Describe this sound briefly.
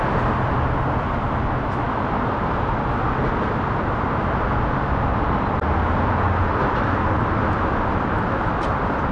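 City street ambience: a steady wash of traffic noise, with the low hum of passing vehicle engines rising out of it several times.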